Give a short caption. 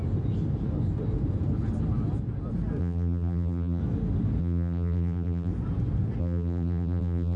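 Steady cabin noise inside an Airbus A320-family airliner on its landing approach: a constant low rumble of engines and airflow, with faint passenger voices beneath it.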